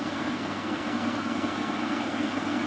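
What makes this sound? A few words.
dishes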